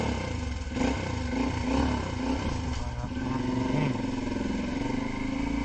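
Motorcycle engine catching just at the start, then running steadily at low revs with slight rises and falls in pitch as the bike moves off.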